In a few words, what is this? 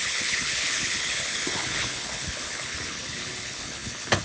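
sizzling dough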